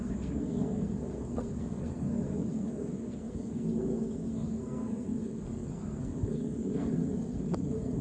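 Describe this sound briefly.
Crickets trilling in a steady high-pitched chorus, over a low rumble from the microphone.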